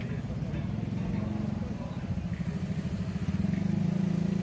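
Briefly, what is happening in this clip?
Busy street ambience: small motorbike engines running and passing, with the voices of people nearby mixed in.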